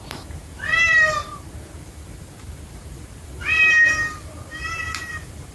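Domestic cat meowing three times, short meows a few seconds apart, the third softer than the first two.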